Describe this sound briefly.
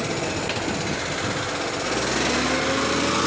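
Side-loader garbage truck's diesel engine running close by with a rattling clatter.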